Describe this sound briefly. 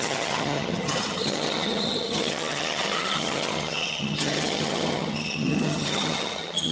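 Hardball doubles squash rally.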